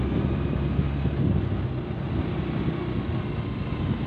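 Motorcycle engine of a tricycle (motorcycle with sidecar) running steadily while under way.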